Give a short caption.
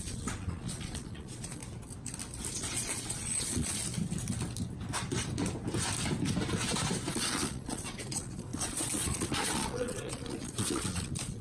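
Kittens scampering and pouncing on carpet while a feather wand toy swishes.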